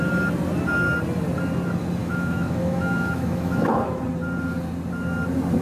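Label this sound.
excavator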